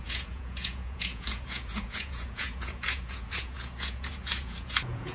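Spice grinder being twisted over the dish, clicking in a steady rhythm of about four grinds a second. Near the end comes a single clunk as an oven door is pulled open, with a low steady hum behind it.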